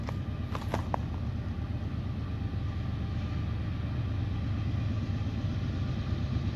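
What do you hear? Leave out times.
Train rumbling steadily.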